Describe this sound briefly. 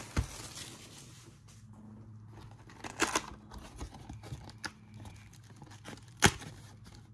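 Plastic wrapping being torn off and crinkled as a sealed box of trading cards is unwrapped and opened, with sharp clicks and knocks of the cardboard box being handled.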